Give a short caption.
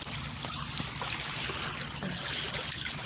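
Shallow seawater washing and trickling over rocks at the shoreline, an even splashing hiss that swells and eases. A few sharp clicks are mixed in.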